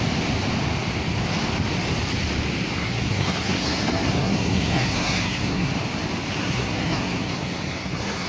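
Small waves breaking and washing up the shore, splashing over driftwood logs, with wind buffeting the microphone.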